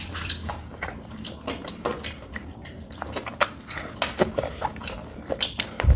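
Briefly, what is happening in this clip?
Close-up eating sounds of children biting into and licking chocolate-coated ice cream bars: irregular small bites, smacks and chewing, with the crisp chocolate shell cracking.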